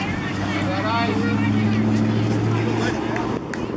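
A motor engine running steadily with a low, even hum that grows louder toward the middle and stops about three seconds in, with calling voices over it. A sharp click comes near the end.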